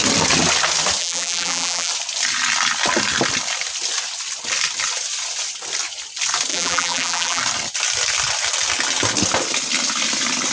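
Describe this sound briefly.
Water jetting from a garden hose and splashing down onto a person bathing and the ground beneath.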